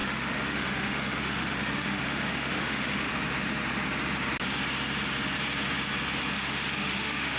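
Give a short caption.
Tractor engine running steadily under load while driving a rear rotary tiller through flooded rice-paddy mud.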